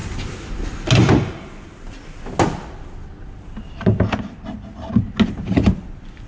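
A car door shutting with a thud about half a second in, followed by a string of shorter clicks and knocks a few seconds later.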